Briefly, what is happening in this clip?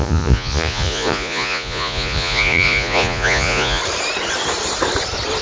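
Electric 2WD RC stadium trucks racing on a dirt track: thin motor whines rise and fall as the trucks speed up and slow down, with scattered sharp clacks of the trucks hitting the ground.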